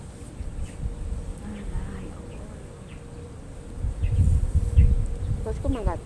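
Flying insect buzzing steadily on one note, with low rumbling about halfway through and a brief voice near the end.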